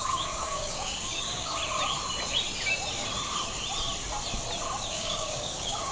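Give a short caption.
Many forest birds calling over one another in short, swooping notes, over a steady high insect drone.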